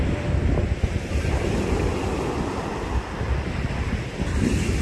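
Small Lake Superior waves breaking and washing up a pebble shore in a steady surf, with wind buffeting the microphone.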